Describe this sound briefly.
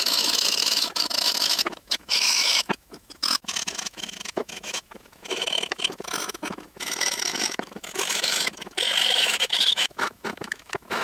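Hand file rasping across a maple knife handle: a run of uneven scraping strokes with short breaks between them.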